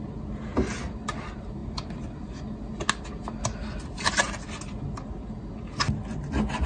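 Plastic bacon packet being handled and opened: soft crinkling and rustling with scattered light clicks and taps, busiest about halfway through and again near the end.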